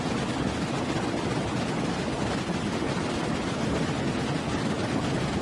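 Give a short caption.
Waterfall and water cascading over rocks, a steady even rush with no breaks or changes.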